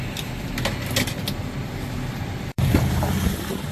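Steady machinery rumble of a combine unloading shelled corn through its auger into a grain cart running alongside. About two-thirds of the way through it cuts off abruptly and a louder low rumble takes over.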